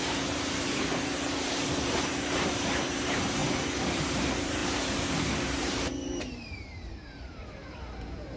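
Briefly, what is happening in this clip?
Giraffe Tools Grand Falls 2200 PSI electric pressure washer running with a steady hum while the wand sprays a hard hissing jet of water onto a car wheel.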